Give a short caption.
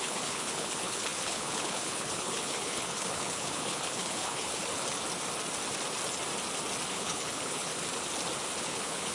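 Steady rain falling: an even, unbroken hiss of drops that neither swells nor fades.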